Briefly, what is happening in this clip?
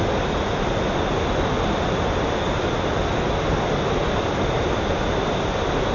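Steady outdoor ambience: an even, unchanging hiss with a faint high steady tone above it and no distinct events.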